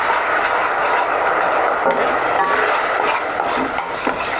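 Wire whisk stirring fast through a hot, bubbling kaymak-and-flour mixture in a stainless steel pot, the bubbling and scraping going on steadily with a few sharp metal clinks of the whisk on the pot. The sound stops abruptly near the end.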